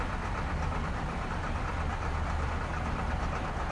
Poznan, Gorczyn, bus depot - bus idling and departing
throb of the bus engine, suspension hiss, trucks passing on the bridge above, sudden acceleration